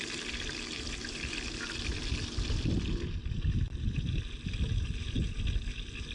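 Hot oil sizzling as crumbed drummer fish pieces fry in a pan. It is a steady hiss that thins out about three seconds in, with low rumbling thumps over the middle.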